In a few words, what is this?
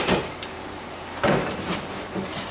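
kitchen utensils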